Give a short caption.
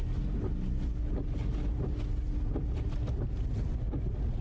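Cabin noise inside a moving car: a loud, steady low rumble of road and engine noise.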